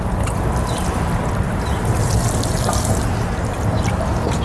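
Water pouring steadily from a plastic watering can onto the soil around a lavender plant.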